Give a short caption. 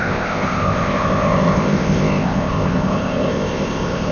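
An open Maruti Gypsy jeep driving slowly.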